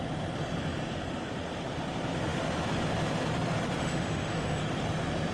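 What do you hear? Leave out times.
1929 Ford Model A pickup's four-cylinder engine running as the truck is driven.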